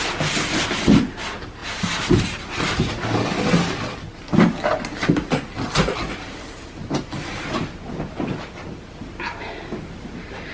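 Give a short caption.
Polystyrene foam packing blocks and plastic wrap rubbing, scraping and crinkling against a cardboard box as a sewing machine is lifted out of its packaging, with scattered knocks.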